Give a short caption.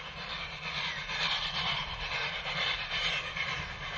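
Heritage steam locomotive approaching while working up a grade, its exhaust and running noise growing steadily louder.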